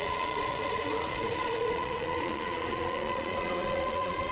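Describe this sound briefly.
SJ X3000 (Bombardier X55) electric train accelerating from a standstill, its traction inverters whining in several tones over the running noise of the cars.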